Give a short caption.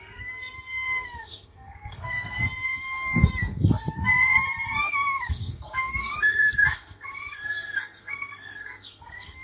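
Small birds chirping in quick repeated notes throughout.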